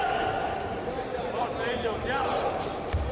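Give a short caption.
Shouted voices echoing in a large sports hall around an amateur boxing bout, with dull thuds from the ring.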